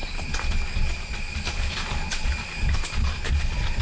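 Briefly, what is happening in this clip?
Hooves of a ridden horse knocking on a stony dirt path at a walk, an uneven run of clip-clops over a continuous low rumble.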